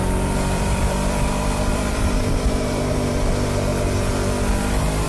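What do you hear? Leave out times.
Harley-Davidson Pan America's liquid-cooled Revolution Max 1250 V-twin through the stock muffler, running under way and pulling up through the revs with the pitch slowly rising.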